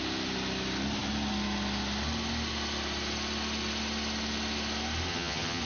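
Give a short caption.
Classic Fiat 1500 convertible's four-cylinder engine idling steadily.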